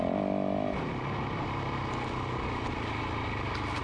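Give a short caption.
Yamaha dirt bike engine running while riding a rough dirt trail, throttle opening and easing so the pitch shifts up and down.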